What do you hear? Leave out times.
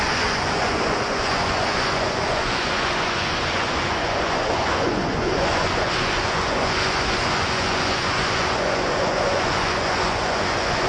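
Onboard sound of an 8S electric FPV flying wing in flight: a constant rush of wind over the camera with the brushless motor and propeller whining underneath.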